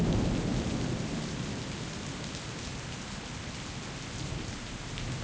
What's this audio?
Sudden thunder during a tropical storm. Recorded in Kuala Lumpur, Malaysia, with a Zoom H6.